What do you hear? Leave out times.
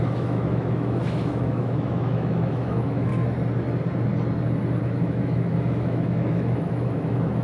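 Hyundai passenger elevator cab travelling upward, a steady low hum and rumble of the car running in the shaft at an even level.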